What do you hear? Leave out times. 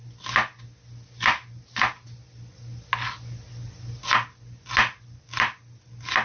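Chef's knife slicing a red onion on a wooden cutting board.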